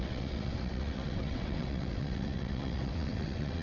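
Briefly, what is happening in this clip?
Freight cars of a passing manifest train, mostly covered hoppers, rolling steadily by with a continuous rumble of wheels on rail. Strong wind buffets the microphone, adding a heavy low rumble.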